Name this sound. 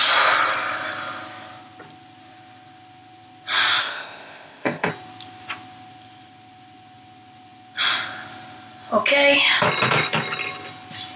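sigh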